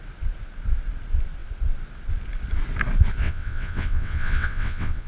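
Wind buffeting the camera's microphone in uneven gusts; from about two and a half seconds in, a run of sharp clicks and rattles as the mountain bike is handled on gravel.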